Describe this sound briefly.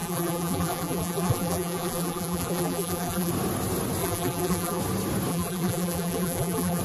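A 25D combined rice milling machine, driven by three-phase electric motors, running under load while milling rice: a loud, steady machine drone with a constant low hum that does not change.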